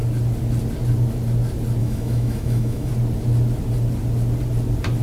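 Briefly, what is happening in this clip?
A steady low mechanical hum.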